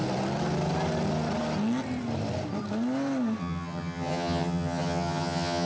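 Several six-cylinder demolition derby car engines revving up and dropping back again and again, overlapping, with one long rise and fall near the middle.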